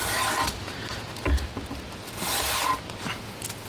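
Drawknife blade scraping bark off a tulip poplar pole in two strokes, one at the start and one about two and a half seconds in, with a light knock between them.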